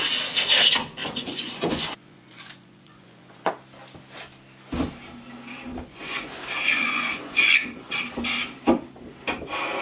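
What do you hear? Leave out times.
Wooden hand plane shaving a wooden floorboard.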